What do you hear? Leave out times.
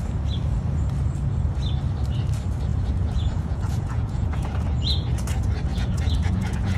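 Miniature Schnauzer puppies making small dog sounds as they play. Frequent short bird chirps come in clusters throughout, over a steady low background hum.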